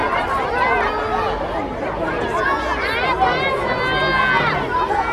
Oxford, Oxfordshire, UK - Sports Day Race, 2014
Noise / sound of the two key-stages' sports day at St Barnabas School. A race takes place during the recording. Recorded with a Zoom H4n with Windcat on, close to the 'spectators'.